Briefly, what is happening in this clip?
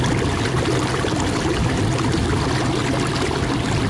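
Kayak paddle strokes.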